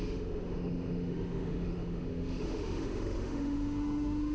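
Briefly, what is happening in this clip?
GM LFX V6 engine in a swapped Mazda MX-5, heard from inside the cabin under hard driving: its pitch climbs with the revs and drops back at each gear change, several times over, with stretches of steadier running between.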